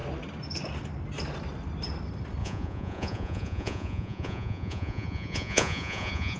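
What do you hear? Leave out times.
Roller shutter garage door rolling up, a quiet rattle with scattered sharp clicks.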